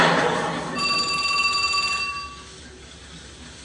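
Studio audience laughter dying away, then a telephone ringing once for about a second and a half, a fast-fluttering high ring.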